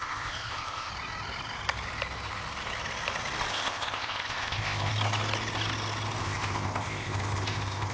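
Toy RC monster truck being driven over wet, muddy ground, with faint hiss and small scattered clicks. A steady low hum sets in about halfway through.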